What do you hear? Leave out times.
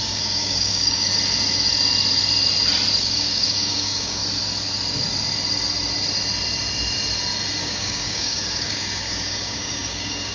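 Steady drone of a CNC router running.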